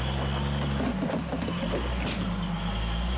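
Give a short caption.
Jeep CJ-8 Scrambler's engine running at low revs as it crawls up over boulders, its pitch dropping and rising a few times as the throttle is worked.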